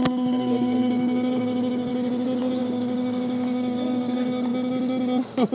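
A man's voice holding one long, steady note on an open 'ooh' vowel. It breaks off briefly near the end with a few short sounds, then the note picks up again.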